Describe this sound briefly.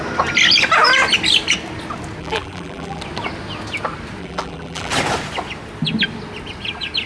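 Chickens clucking as they feed.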